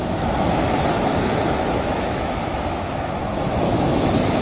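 Rough sea surf breaking and washing up a sandy beach: a steady rushing wash of water that swells a little near the end.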